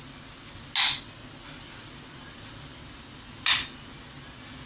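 A metal spoon clinking against glass twice, about a second in and again near the end, as béchamel is scooped and spooned out of a glass jug.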